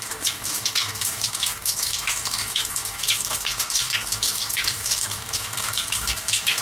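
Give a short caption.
Water trickling and spattering: a rapid, irregular patter of drips that grows denser, over a faint steady low hum.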